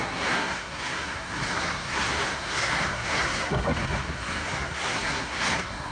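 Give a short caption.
Amtrak passenger train of stainless-steel Amfleet coaches passing close by at speed.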